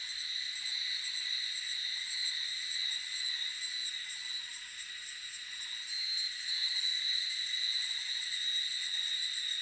水上巷桃米里, Puli Township - Cicada sounds and Dogs barking
Cicada sounds, Bird sounds, Dogs barking, in the woods
Zoom H2n MS+XY